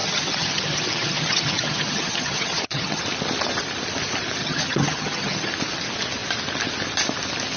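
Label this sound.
rain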